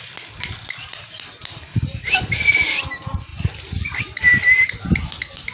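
Caged green parakeet giving a harsh screech about two seconds in and a shorter, clearer call about four seconds in. Under both runs a steady patter of sharp clicks, several a second.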